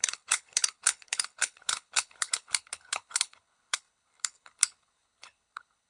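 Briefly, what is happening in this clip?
Empty metal caulking gun worked by hand, its trigger and pull-back plunger rod giving sharp metallic clicks.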